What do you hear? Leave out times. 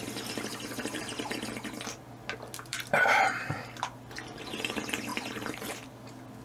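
Close-miked eating sounds: wet chewing and slurping.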